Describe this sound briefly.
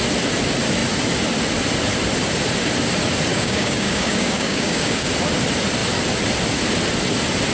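Steady, even rushing of a shallow river pouring over rocks and small cascades.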